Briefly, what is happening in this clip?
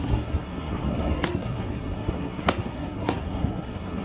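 Aerial fireworks display.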